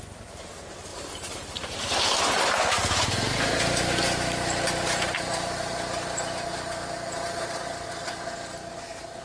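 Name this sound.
engine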